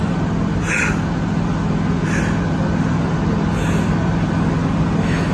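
Steady low rumble and hum of vehicle traffic and machinery, with a few brief, faint higher-pitched sounds about every second and a half.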